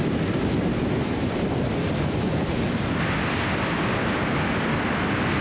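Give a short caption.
Wind rushing over the microphone of a camera mounted outside a car at highway speed, with steady road noise underneath.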